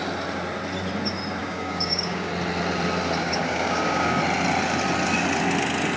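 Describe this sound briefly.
Construction machinery at work: the diesel engine of a compact track loader running and changing pitch as it grades.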